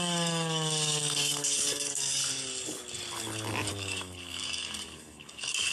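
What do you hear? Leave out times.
Hand-crank single-tone air raid siren winding down after cranking stops.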